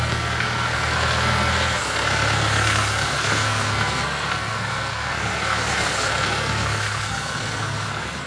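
A vehicle engine running, a steady low hum under a wash of traffic-like noise. It starts suddenly.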